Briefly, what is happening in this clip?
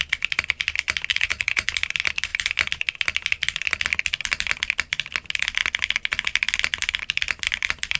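Continuous fast typing on an Arc60 60% mechanical keyboard with a polycarbonate (PC) plate and Roselles switches: a dense, even stream of key clacks.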